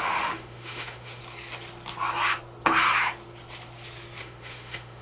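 Plastic pot scraper scraping dried acrylic paint off a wet palette's mixing surface, in three short rasping strokes, the last starting with a sharp click.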